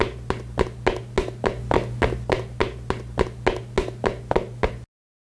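A rapid, evenly spaced series of sharp taps, about three or four a second, over a low steady hum; it stops suddenly about five seconds in.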